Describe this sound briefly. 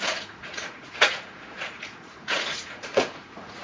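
Handling noises as pieces of wood and tools are moved about on a workbench: irregular scrapes and rustles with a few sharp clicks and light knocks.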